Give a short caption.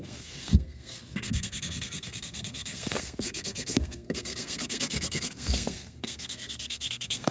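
Marker scribbling rapidly back and forth on cardboard, colouring in checkerboard squares, with a few dull knocks against the box.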